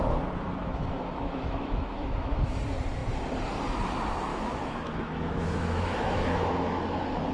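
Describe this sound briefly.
Cars passing one after another on the road alongside, each swelling and fading, over the steady rush of a mountain bike being ridden along a paved path.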